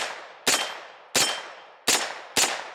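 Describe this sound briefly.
A 9mm AR-15-style pistol caliber carbine fired semi-automatically.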